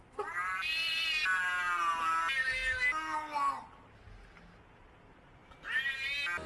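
A cat meowing: several long, drawn-out meows one after another, then a single shorter meow about five and a half seconds in.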